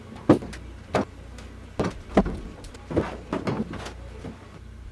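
Irregular metal clacks and knocks as a high-lift farm jack is pumped and repositioned inside an aluminum boat, pushing out a dent in the hull: about nine sharp knocks in five seconds.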